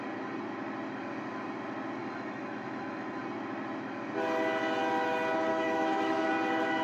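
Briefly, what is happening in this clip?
Model-locomotive sound decoder playing an EMD 16-645E3 diesel engine sound through the model's small loudspeakers.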